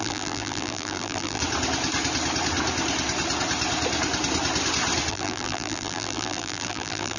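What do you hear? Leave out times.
Engine-driven drum concrete mixer running steadily while its drum turns a load of wet concrete.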